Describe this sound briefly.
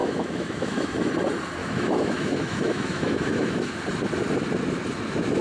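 Kubota DC-105X combine harvester running under load while cutting rice: a steady drone of diesel engine and threshing machinery, with wind buffeting the microphone.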